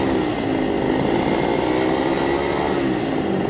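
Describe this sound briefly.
Bike motor running loudly and continuously, its pitch rising and falling several times as it is revved up and down.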